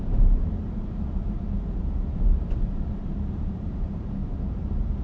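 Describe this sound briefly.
Audi Q7 3.0 TDI heard from inside the cabin while driving slowly in traffic: a steady low rumble of the V6 diesel engine and the tyres on the road.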